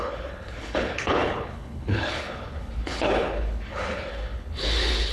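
Hard, forceful breathing of a man straining through heavy sandbag lifts, a run of loud exhalations. A sharp thud just over a second in and another about three seconds in, the heavy sandbag being handled.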